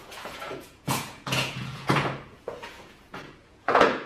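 Handling noise of objects being moved and set down on a wooden table: about half a dozen irregular knocks and rattles.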